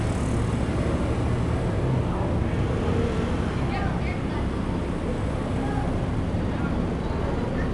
Outside the station, Traffic Sound, Tourists
Zoom H2n MS+XY